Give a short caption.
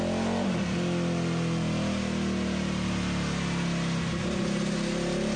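Honda CRF450 single-cylinder four-stroke engine, built with a Racers Edge head, Web Cam camshaft and 14.3:1 piston, running on a dyno and being revved up and down over and over.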